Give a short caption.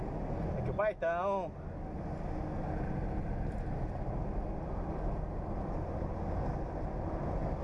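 Cabin sound of a 1969 Ford Aero Willys under way: its inline-six engine running steadily with road noise, heard from inside the car.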